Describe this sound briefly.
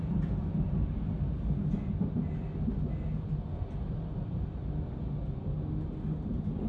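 Berlin U-Bahn IK18 train running along the track, heard from inside the car: a steady low rumble of wheels and running gear, with a few faint clicks.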